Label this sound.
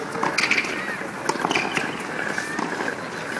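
tennis ball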